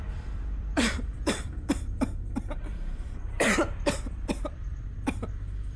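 A man coughing and gasping in a string of short, uneven bursts, clutching his throat, over a steady low hum.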